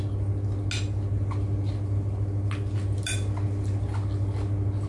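Metal spoon clinking and scraping against a bowl several times, with the sharpest clink just past three seconds in, over a steady low hum.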